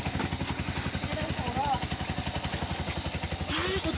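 Auto-rickshaw's single-cylinder engine running steadily with a rapid, even chug.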